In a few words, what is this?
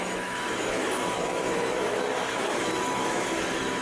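vacuum cleaner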